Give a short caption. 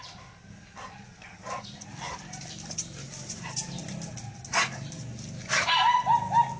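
A dog barking.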